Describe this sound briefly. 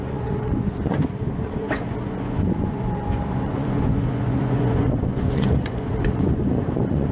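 Bobcat E32 mini excavator's diesel engine running steadily under load as its bucket pushes and drags dirt, with a few sharp knocks scattered through.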